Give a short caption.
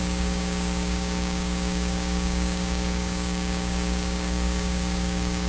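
Steady electrical mains hum, a low drone with a stack of overtones, over constant hiss. It does not change at all.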